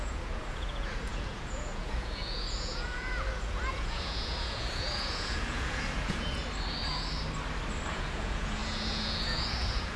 Alameda da Encarnação, Lisboa, Portugal - Garden Sounds - Garden Sounds
Small garden near a church in Encanrnação, Lisbon. People, birds and traffic. Recorded with a pair of matched primos 172 into a mixpre6.